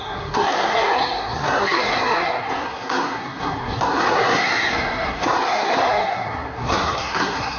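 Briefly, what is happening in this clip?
A squash rally.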